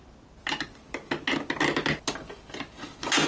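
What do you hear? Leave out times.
Small toy parts clicking and knocking together as a clear resin windshield and a powder-coated pressed-steel toy truck cab are fitted onto a white plastic seat piece on a wooden table.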